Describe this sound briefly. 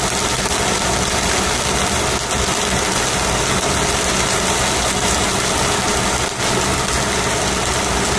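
Fish fillets sizzling steadily on aluminium foil as they cook, with occasional small crackles and a steady low hum underneath.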